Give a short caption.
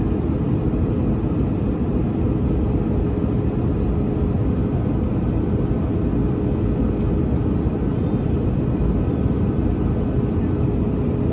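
Cabin noise of an Airbus A320 in flight: a steady, even roar of engine and airflow with a faint constant hum over it.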